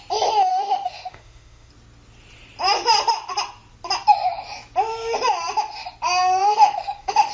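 A baby laughing in high-pitched squealing bursts. The laughter pauses about one and a half seconds in, then comes back in repeated fits.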